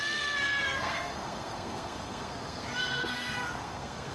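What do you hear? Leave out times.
A cat meowing several times.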